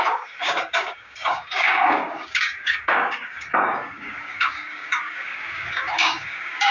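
Irregular knocks, clanks and scraping of wooden shuttering boards and steel props as concrete formwork is worked loose from under a slab.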